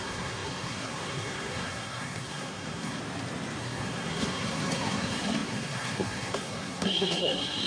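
Steady city road traffic running past, with a vehicle horn sounding for about two seconds near the end.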